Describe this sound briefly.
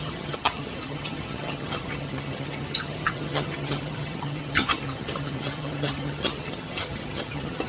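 Close-up eating sounds: scattered small wet clicks and smacks of chewing, over a steady low hum.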